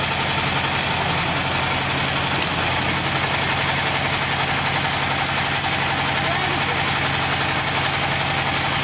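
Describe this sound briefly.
Small crawler dozer's engine running steadily under load as its blade pushes a wooden outhouse over.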